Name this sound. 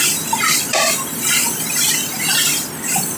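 spatula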